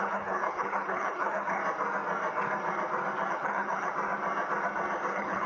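Simulated steam chuffing from the old Sierra sound system in a battery-powered 1:32 Accucraft K27 model locomotive, a quick, even pulsing as the model runs fast, over a steady hum. The owner says the sound system is not quite set up right.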